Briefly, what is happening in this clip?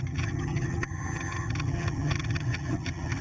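Wind buffeting a bike-mounted GoPro's microphone during a mountain bike ride on a dirt trail, a loud steady low rumble with an occasional knock from the bike over the ground.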